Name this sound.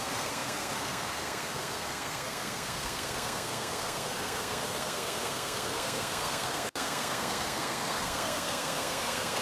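waterfall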